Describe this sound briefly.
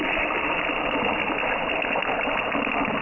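A cutlet frying in shallow oil on a flat iron griddle: a steady sizzle full of small crackles and pops.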